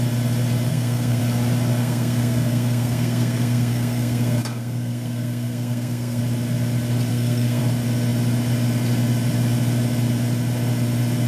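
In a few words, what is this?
gas burner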